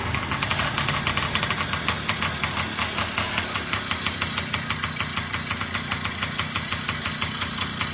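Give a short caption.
1957 Tohatsu 98cc two-stroke motorcycle engine idling steadily, with a rapid, even firing beat.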